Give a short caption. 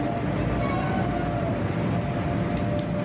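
Steady drone of the electric air blowers that keep the inflatable bounce houses up, a low rumble with a faint hum, with distant children's voices faintly in the background.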